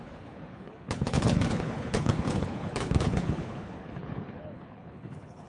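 Night fireworks display: bursts of sharp bangs in three close clusters between about a half and three seconds in, each followed by a rolling rumble, then the noise dies away.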